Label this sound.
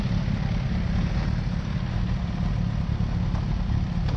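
motorcycle engine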